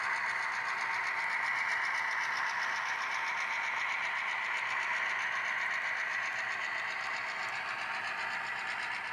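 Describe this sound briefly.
HO scale model train rolling by.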